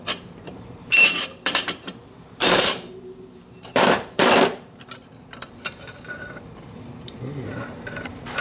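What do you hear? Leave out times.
Hammer striking a drift against a motorcycle clutch basket.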